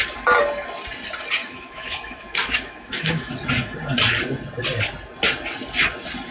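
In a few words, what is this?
pouring water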